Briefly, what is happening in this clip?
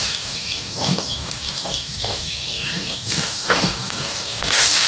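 Wooden stick stirring ragi (finger millet) flour paste in an aluminium pot, with scattered knocks and scrapes against the pot.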